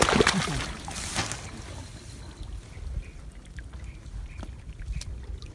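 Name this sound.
water splashing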